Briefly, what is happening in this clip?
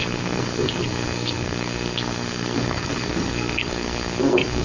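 Wood duck ducklings in a nest box giving short, high peeps here and there and shuffling against one another and the nest material, with a few louder scuffs, over a steady low hum.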